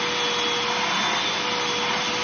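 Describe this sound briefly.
Canister vacuum cleaner running steadily, its nozzle worked over sheepskin Ugg boots: an even rushing hiss with a steady whine that wavers briefly now and then.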